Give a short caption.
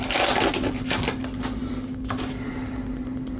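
A sealed hockey card box being handled and opened: scattered clicks and knocks of cardboard and plastic on the table.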